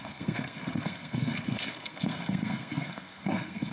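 A horse's hooves cantering on a sand arena: a steady run of dull thuds, with one sharp click about two seconds in.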